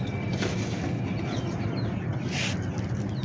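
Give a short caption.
Hands pressing and crumbling gritty soil mix and small stones in a bonsai tray.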